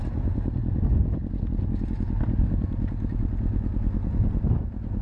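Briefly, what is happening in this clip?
Suzuki RF600 motorcycle engine in an off-road buggy running steadily at low revs while the buggy moves slowly, heard close from the on-board camera.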